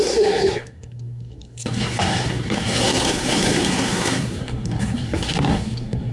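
Stand mixer motor running with a wobbling hum as the paddle works gingerbread cookie dough, stopping about half a second in. After a moment of quiet, plastic cling wrap crackles as it is pulled off the roll and stretched out, with a sharp click about five and a half seconds in.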